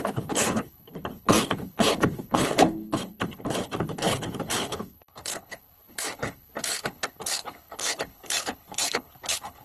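Hand ratchet with an extension and Torx T50 socket tightening seatbelt anchor bolts into the car body, its pawl clicking rapidly in runs. The clicks come densely for the first half, then in sparser, shorter runs.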